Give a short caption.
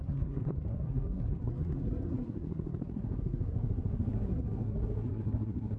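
Helicopter in flight, heard from inside the open cabin: a steady, fast rotor chop over the drone of the engine and transmission.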